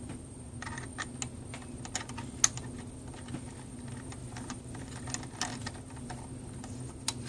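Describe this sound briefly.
Scattered small plastic-and-metal clicks and knocks of the filter-cube slider on a Nikon Eclipse TS100 inverted microscope, pushed in and pulled out by hand.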